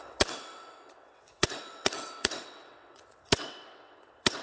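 Six shots from a Smith & Wesson M&P380 Shield EZ .380 ACP pistol, fired at an unhurried, uneven pace. The shots are followed by the ringing clang of steel plate targets being hit.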